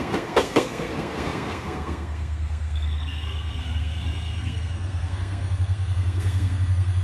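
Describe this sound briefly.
Blue ICF passenger coaches rolling past close by with dense clickety-clack of wheels over rail joints.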